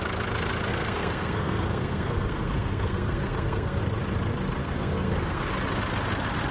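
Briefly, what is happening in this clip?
Massey Ferguson tractor's diesel engine idling steadily up close, with a low, even diesel knock.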